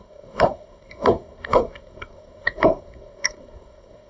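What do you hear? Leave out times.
A stylus tapping and clicking on a tablet's writing surface while a word is handwritten: about ten short, light clicks at uneven intervals.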